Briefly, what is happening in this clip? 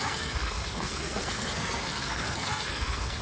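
Small stream water pouring and splashing steadily over the edge of a plastic sheet laid as a spillway.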